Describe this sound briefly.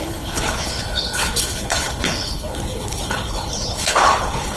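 Metal dog bowls and a serving spoon clinking against a metal pot and on a tiled floor as dog food is dished out.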